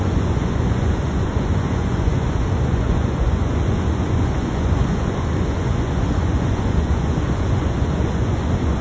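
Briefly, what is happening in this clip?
Loud, unchanging hiss of static noise filling the recording and covering any speech: a recording fault that leaves the voice inaudible.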